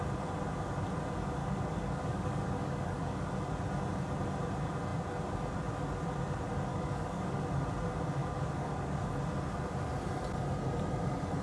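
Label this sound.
hum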